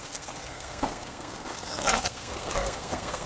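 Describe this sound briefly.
Dry split leaf strips rustling and crackling as hands sort and gather them into a broom bundle.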